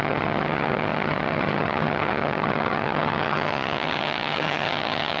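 Surf breaking on a beach in rough sea: a steady rush of waves that grows louder about three and a half seconds in, with two short knocks.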